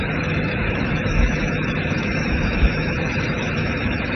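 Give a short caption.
Steady background noise with a faint low hum, carried over an open video-call line.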